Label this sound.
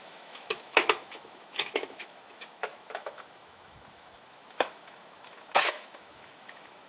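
dart blaster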